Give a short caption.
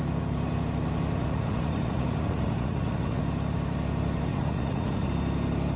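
Straight-piped Caterpillar diesel of a Peterbilt semi running as the truck pulls forward.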